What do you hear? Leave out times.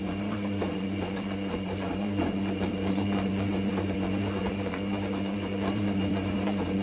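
Hoover Nextra front-loading washing machine tumbling a wet load of towels during the wash phase: the drum motor hums steadily while the laundry and water splash and slosh inside the drum.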